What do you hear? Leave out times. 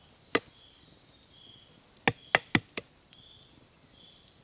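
A small hammer tapping a wood chisel into a stick.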